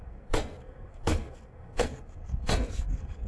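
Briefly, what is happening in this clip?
Hand hammer striking red-hot steel from an old file on an anvil.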